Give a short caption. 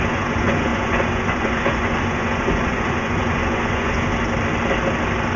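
Steady hiss and a low hum of an old film soundtrack, with a few faint ticks and crackles.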